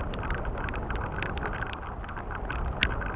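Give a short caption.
Heavy rain falling on a lily pond: a steady hiss of rain on the water and lily pads, with many sharp taps of single drops and a low rumble beneath.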